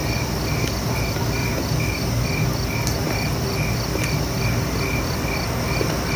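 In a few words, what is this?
cricket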